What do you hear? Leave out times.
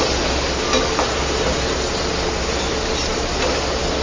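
Sweet potato fries sizzling in hot oil in a pan as they are scooped out with a metal slotted spoon and wire spider strainer, at the half-done stage of the first fry.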